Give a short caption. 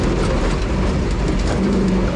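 Off-road buggy's engine revving hard under load, its pitch climbing and dropping again and again as it accelerates and shifts along a rough dirt track.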